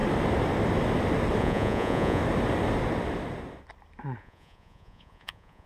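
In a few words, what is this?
dam spillway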